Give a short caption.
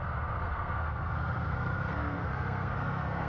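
GM 602 crate small-block V8 of a dirt-track modified at race speed, heard from inside the cockpit.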